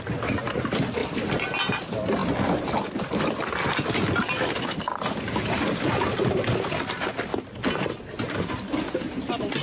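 Plastic and household items knocking and rustling as a gloved hand rummages through a packed bin, with many short clatters, over a busy background of other people's voices.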